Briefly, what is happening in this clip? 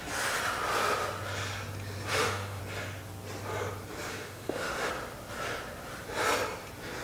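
Hard breathing of a person exerting themselves mid-workout.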